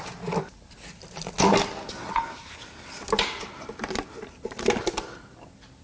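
Pry bar clacking against the plastic oil pan and the engine block of a Ford 2.7 EcoBoost V6 as the sealed pan is pried loose: a handful of scattered clacks and clinks, one with a short metallic ring.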